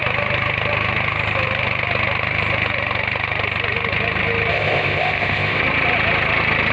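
Mahindra four-wheel-drive tractor's diesel engine running steadily at low speed as it works through tilled soil.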